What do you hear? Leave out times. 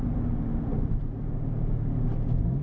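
1992 Autozam AZ-1's small turbocharged three-cylinder engine running under light, steady load while driving, heard from inside the cabin along with road noise.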